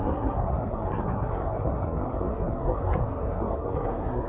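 Surf waves washing and splashing around a wader standing waist-deep in the sea: a loud, steady rushing noise.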